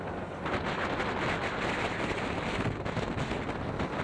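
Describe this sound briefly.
Loud wind rush on the microphone of a motorcycle rider at speed, with the bike's engine running underneath.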